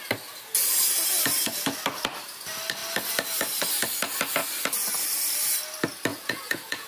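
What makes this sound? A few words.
wooden mallet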